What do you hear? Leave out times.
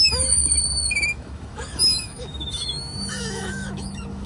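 Gulls and crows calling over one another.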